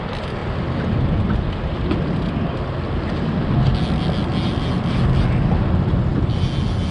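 Fishing boat's motor running steadily under way, with wind buffeting the microphone.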